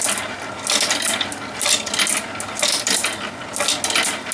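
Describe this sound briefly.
Handcrafted wooden steel-ball clock running: its steel balls and wooden ball-lift mechanism clicking and clinking in a dense, unbroken stream of small sharp clicks at an even level.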